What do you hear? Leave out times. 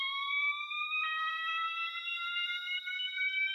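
Fire alarm system's notification appliances sounding after a manual pull station is activated.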